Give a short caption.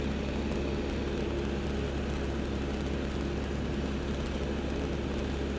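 L-13 Vivat motor glider's piston engine and propeller running steadily in cruise flight, heard from inside the cockpit under the canopy.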